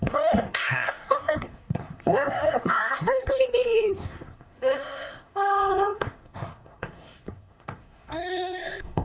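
A woman's voice laughing and exclaiming in short bursts, with scattered rustles and knocks as a dog plays on a plush dog bed.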